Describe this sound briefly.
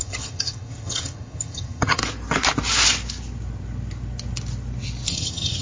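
Brown paper strip being handled and pressed onto a book cover's spine, with crackling and tearing of paper and small scissors snipping off the excess, as a string of sharp clicks and rustles.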